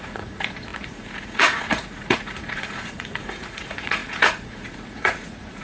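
Cardboard Pretz snack box being prised and torn open by hand: a string of sharp cracks and snaps of the card, about six in all, the loudest about one and a half seconds in.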